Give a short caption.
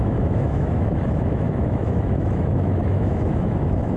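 Caterham Seven 360's 2.0-litre four-cylinder engine running hard at track speed, heard under a heavy rush of wind over the open cockpit.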